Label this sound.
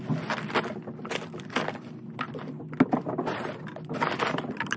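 plastic bag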